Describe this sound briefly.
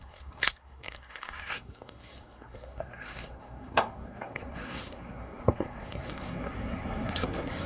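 Close-miked eating sounds: soft banana being chewed.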